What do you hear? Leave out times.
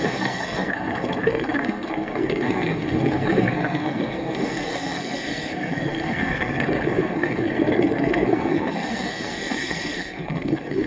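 Underwater scuba breathing.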